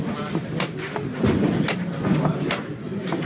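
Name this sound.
chess clock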